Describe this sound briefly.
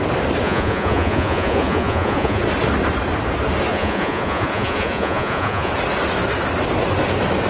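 Freight train of hopper cars rolling past: loud, steady rumble of steel wheels on rail with a clickety-clack as the wheels cross the rail joints.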